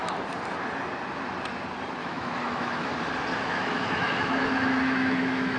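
Steady background noise of distant motor traffic, with a low engine hum coming in past the middle and growing louder, and a few faint clicks early on.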